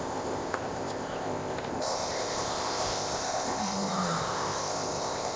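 Steady rush of flowing river water, with a faint click about half a second in.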